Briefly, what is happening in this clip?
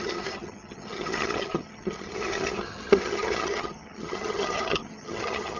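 Handling noise from a metal camera lens being turned and shifted by hand on a plastic lid: irregular short scrapes and rubs with a few sharp clicks.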